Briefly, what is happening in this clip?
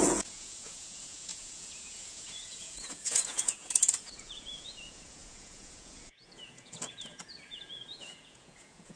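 Small birds chirping in the background.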